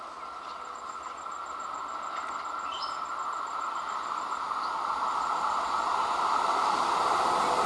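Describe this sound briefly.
Diesel locomotive horn sounding three blasts.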